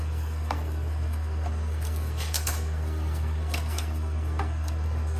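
Plastic push-pin button clip being pried out of a car's plastic underbody cover with a button plug tool: scattered small clicks and scrapes, with a short cluster of them about two and a half seconds in. A steady low hum runs underneath.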